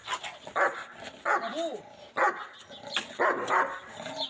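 German shepherd-type dog barking fiercely on a leash, about seven sharp barks in quick succession, as it is worked up in aggression training.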